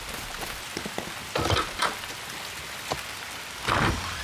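Steady patter of rain, with a few short knocks or thuds about a couple of seconds in and a louder one near the end.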